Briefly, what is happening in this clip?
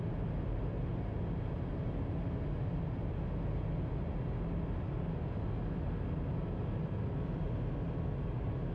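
Ship's engine room machinery running: a loud, steady drone with a strong low rumble that does not change.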